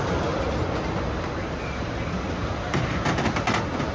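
Steady midway arcade din, with a quick run of about five sharp clacks about three seconds in from the balls of a roll-a-ball race game being rolled up the lane and dropping into the target holes.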